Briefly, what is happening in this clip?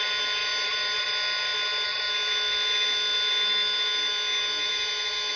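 Holmes Hobbies Revolver brushless motor in an RC rock crawler, run on a 6S battery, giving a high electric whine of several steady tones as it crawls slowly.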